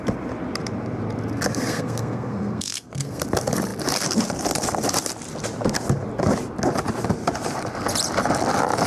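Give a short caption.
A Bowman Platinum baseball card hobby box being handled and opened: its plastic wrap and cardboard scrape and rustle, with many small clicks and taps.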